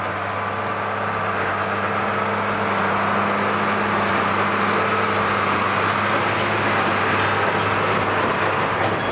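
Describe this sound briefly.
Ford 8830 tractor's six-cylinder diesel engine working under load, pulling a New Holland BB940 big square baler as it bales hay. The steady engine hum and machinery noise grow steadily louder as the rig approaches and passes close by.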